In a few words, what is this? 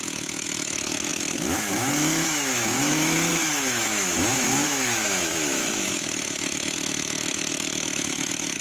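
chainsaw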